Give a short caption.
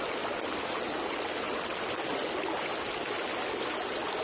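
River water flowing, a steady rushing with no change in level.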